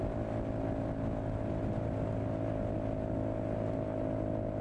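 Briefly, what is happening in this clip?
Motorcycle engine under way, heard from the rider's seat.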